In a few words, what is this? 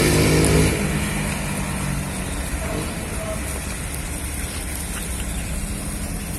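motorcycle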